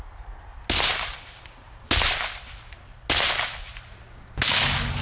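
Four suppressed pistol shots about a second apart, from a Ruger-57 firing Federal supersonic 5.7x28mm through a SilencerCo Sparrow .22 rimfire suppressor. Each has a deep tone with a loud, sharp crack that dies away quickly.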